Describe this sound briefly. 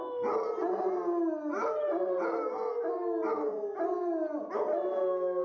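Two basset hounds howling along with a man who howls with them, in long falling howls.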